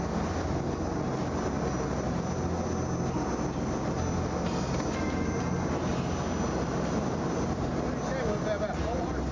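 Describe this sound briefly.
Sportfishing boat's engines running at speed, a loud steady low drone, with the rush of water from the hull and wake.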